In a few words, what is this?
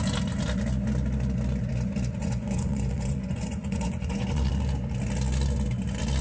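car engine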